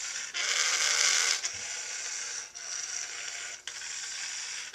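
Small DC gearhead motors of a two-wheeled robot running as it drives itself, in stretches of about a second with a short break between each as it switches between forward, backward and spinning.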